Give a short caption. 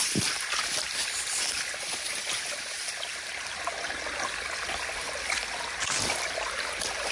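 A potato rake dragged and dug through a waterlogged peat-and-grass beaver dam: irregular scraping, tearing and wet squelching, with a trickle of water.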